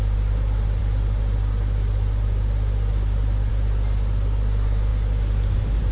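Steady low electrical hum with a constant hiss over it, unchanging throughout.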